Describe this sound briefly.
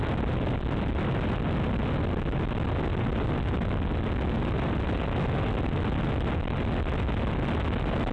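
Loud motor and propeller noise of an FPV model aircraft in flight, heard through its onboard camera's microphone with heavy wind rush.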